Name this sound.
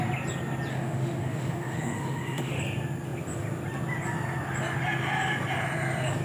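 rooster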